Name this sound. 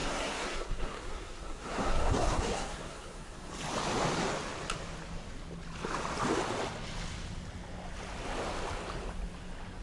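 waves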